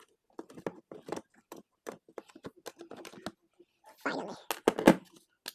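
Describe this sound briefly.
Pliers working on the overload protector fitted in the plastic base of a mixer grinder, loosening it for removal: a run of small metal-on-plastic clicks and scrapes.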